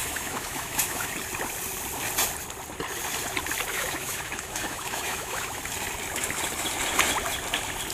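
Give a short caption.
Pellet feed scattered by hand onto a fish pond.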